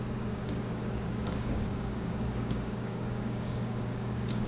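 Computer mouse clicking: single clicks about every second at first, then a quick few together near the end, over a steady low electrical hum.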